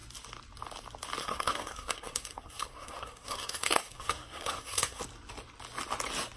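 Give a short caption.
Plastic poly mailer bag being pulled open by hand: the thin plastic crinkles and rustles throughout, with many small sharp crackles.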